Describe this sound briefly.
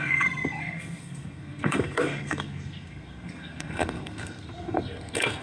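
A rooster crows and a few sharp clicks and knocks sound.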